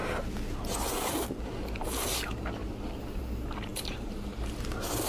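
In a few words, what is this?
noodle slurping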